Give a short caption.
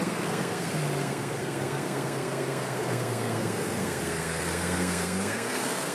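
Land Rover Defender 90 P300's turbocharged four-cylinder petrol engine working under load as the vehicle drives through a flooded, muddy rut. The engine note rises and falls several times, over the rush of water and mud churned by the tyres.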